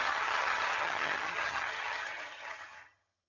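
Audience applause in a concert hall, fading down and then cut off into silence a little over two and a half seconds in: the fade-out at the end of a live track.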